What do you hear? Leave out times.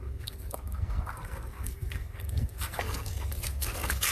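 A small hand rake scraping and splashing in shallow floodwater as leaves and debris are pulled from a blocked curb drain opening.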